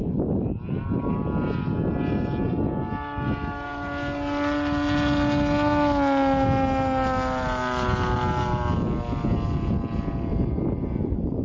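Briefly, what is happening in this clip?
Yak-55 aerobatic plane's nine-cylinder radial engine and propeller droning overhead.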